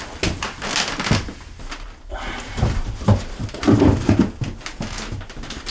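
Soft knocks and rustling from someone handling things in a small room, loudest about three and a half seconds in.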